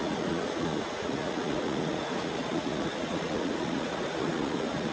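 Steady hiss of a hose-fed gas torch burning, typical of the flame used to heat cane so that it can be bent.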